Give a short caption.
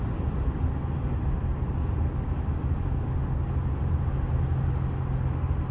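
Steady road and engine noise inside a car driving at highway speed, with a constant low hum.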